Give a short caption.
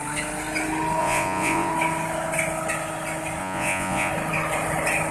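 Tractor-mounted napier (elephant grass) harvester running behind a New Holland tractor while cutting standing grass.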